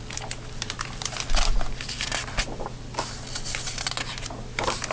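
A hardcover picture book being opened and its pages turned by hand, with paper-and-cover handling noise. There are two louder bouts of page movement, one about one and a half seconds in and one near the end.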